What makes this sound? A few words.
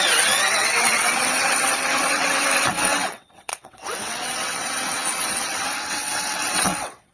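cordless drill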